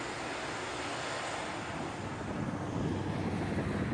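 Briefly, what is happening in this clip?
Airbus A380's Engine Alliance GP7200 turbofans running at taxi power: a steady jet rush with a high whine.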